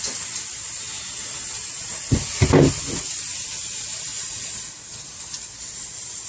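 A short clatter of a metal hand tool knocked down on the workbench, a few quick knocks with one loud clack about three seconds in, over a steady faint hiss.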